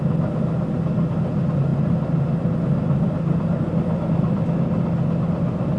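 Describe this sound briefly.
JR West 221 series electric train with field-added excitation control running between stations, heard from inside the car: a steady rumble of wheels on rail with a low motor and gear hum.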